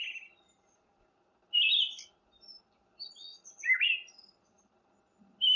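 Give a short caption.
Male Siberian thrush singing.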